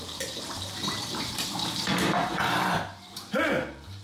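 Fish frying in hot oil with a steady sizzle. About two seconds in, a man lets out a loud, breathy exhale, and near the end a short strained groan, his reaction to a swig of strong drink.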